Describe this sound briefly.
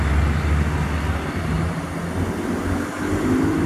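Heavy Scania tractor-trailer trucks passing on a highway.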